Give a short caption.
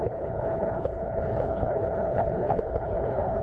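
Steady underwater hum with a constant droning tone, overlaid with fine crackling and clicks.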